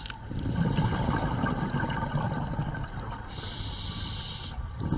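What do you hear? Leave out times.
Scuba diver breathing through a regulator underwater: about five breaths, each a short hiss as air is drawn from the regulator.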